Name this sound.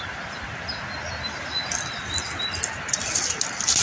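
bird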